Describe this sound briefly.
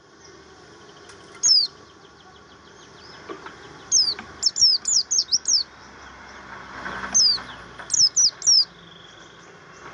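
White-eye (pleci) singing: bursts of quick, high chirps that each sweep down in pitch.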